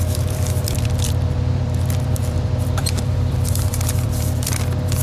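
A steady low engine hum, with scattered light clicks and rustles of handling over it.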